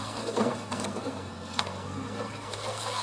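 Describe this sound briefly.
Dump truck engine running as it raises its bed and tips out a load of soil and rocks, the load sliding out with a rushing noise.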